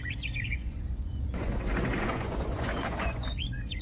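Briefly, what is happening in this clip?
Small clicks and rattles of a toy trailer's wire hook being unhitched from a model tractor's coupling.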